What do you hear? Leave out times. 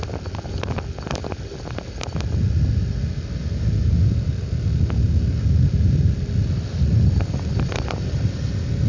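Wind buffeting the microphone over the engine and road noise of a Honda CB150R single-cylinder motorcycle being ridden along a road.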